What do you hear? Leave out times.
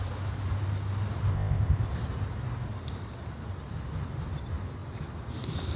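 Town-centre street traffic noise.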